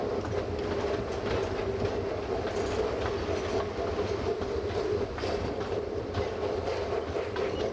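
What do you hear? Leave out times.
Narrow-gauge train in motion: wagon wheels running over the track with irregular clicking from the rail joints and a steady tone running under the rumble throughout.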